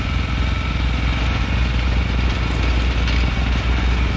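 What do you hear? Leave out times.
Small engine of a farm cultivator running steadily as it works between rows of crops.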